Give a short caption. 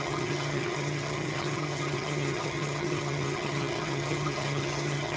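Top-loading washing machine running.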